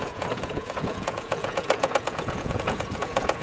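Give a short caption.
A 20-year-old battery-powered electric golf cart driving.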